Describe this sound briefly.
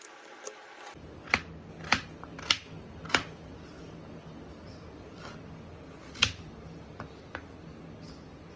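Kitchen knife slicing potatoes and green chillies on a plastic cutting board: irregular sharp knocks as the blade strikes the board, over a steady low background.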